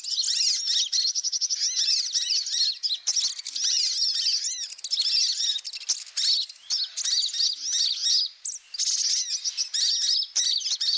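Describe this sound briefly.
Sunbird calls from a bird-trapping lure recording made for kolibri ninja and crimson sunbird (sepah raja): a dense, unbroken stream of rapid high-pitched chirps and twitters.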